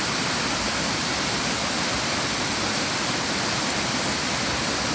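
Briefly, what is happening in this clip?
Steady rushing of a stream, an even noise that holds unchanged throughout.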